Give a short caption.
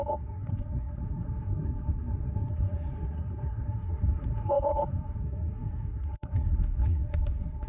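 Steady low road and tyre rumble inside a moving Tesla's cabin.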